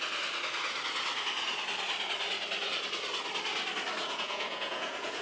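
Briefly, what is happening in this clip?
Darjeeling Himalayan Railway narrow-gauge steam train running, with two whistle blasts.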